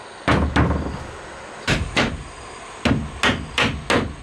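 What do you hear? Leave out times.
A hammer driving nails into the bottom rail of a wooden plank wall.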